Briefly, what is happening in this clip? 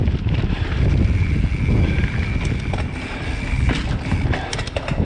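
Mountain bike riding a dirt forest singletrack: heavy wind buffeting on the microphone over the rolling and rattling of tyres and frame on the rough trail.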